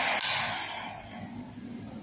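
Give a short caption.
Cooling fan of a handheld IPL hair-removal device running with a steady whir.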